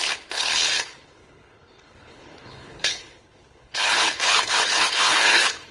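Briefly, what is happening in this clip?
Ryobi 12 V cordless driver drill being test-run in short trigger pulls. Each time the motor spins up and winds down again.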